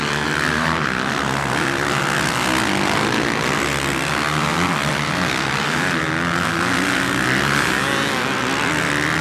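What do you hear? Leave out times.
Several motocross dirt bikes racing, their engines revving up and down as they accelerate out of turns and climb a hill. The sound fades briefly a few times as the bikes pass by.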